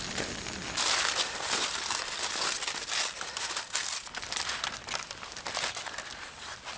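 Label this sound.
aluminium foil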